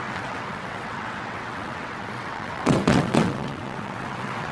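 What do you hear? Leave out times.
Aerial firework shells bursting overhead.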